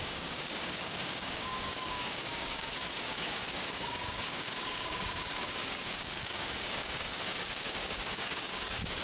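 Steady rushing outdoor noise with a thin, steady high tone above it. A faint wavering whistle-like call comes in twice, about two and four seconds in, and two short low thumps come near the end.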